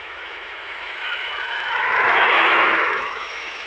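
A vehicle passing close by on the road, its noise swelling over about a second and a half and fading away again.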